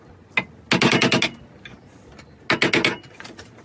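Flat chisel paring the end of a turned wooden stool leg held in a vise, taking the corner off to round it over. There are two quick bursts of sharp clicking cuts, one about a second in and one near three seconds in.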